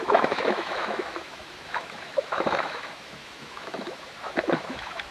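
Water lapping and slapping against the hull of a bass boat in a few irregular bursts, with small knocks among them.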